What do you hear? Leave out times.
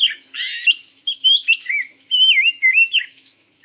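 Poksay mandarin (chestnut-capped laughingthrush) singing: repeated quick phrases of short slurred whistled notes, with two brief pauses.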